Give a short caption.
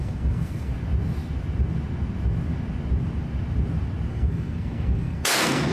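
A steady low rumble.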